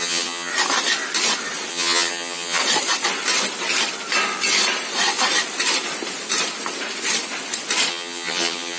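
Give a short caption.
Green chillies, crushed ginger and garlic frying in oil in a metal kadai, sizzling steadily while a steel spoon stirs and scrapes them, clinking against the pan many times.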